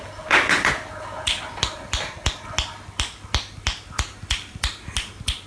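A person making short, sharp clicks, a few irregular ones and then a steady run of about three a second, to call off two wrestling kittens.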